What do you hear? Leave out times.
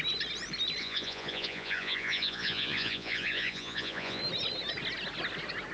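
A flock of helmeted guineafowl calling.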